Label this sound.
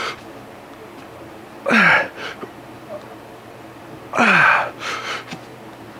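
breathing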